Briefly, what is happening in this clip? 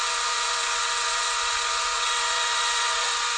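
Small CNC milling machine taking a very light cut: its spindle motor runs steadily with a constant whine and hiss, and the feed axes move the tool along.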